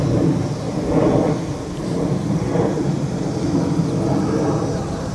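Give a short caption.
Electric RC plane flying in wind.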